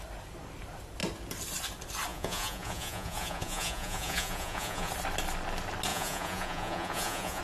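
Wooden spatula stirring semolina into boiling milk and water in a pan as the semolina is poured in a little at a time from a steel bowl, a steady scraping and bubbling with a few sharp knocks, the loudest about six seconds in. The sound cuts off abruptly just before the end.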